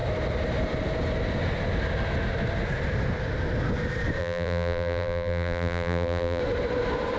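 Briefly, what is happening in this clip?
Electric go-kart heard from on board as it laps a track: the motor's whine rises and falls as the kart speeds up and slows for the corners, over a steady rumble from the tyres and chassis.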